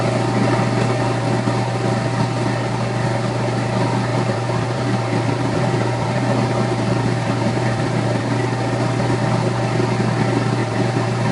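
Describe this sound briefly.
Steady low hum and even hiss of a running machine, with a faint higher tone above the hum.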